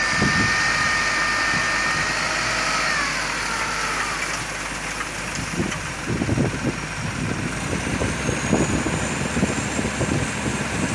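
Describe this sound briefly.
Hino Dutro dump truck's diesel engine running while the hydraulic hoist tips the loaded bed.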